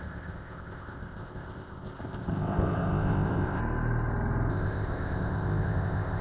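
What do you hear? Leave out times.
Small boat outboard motor running.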